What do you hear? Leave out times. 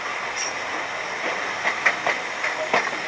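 Heritage steam train running along the line, its wheels clicking and knocking irregularly over the rail joints over a steady running noise and a faint steady high whine.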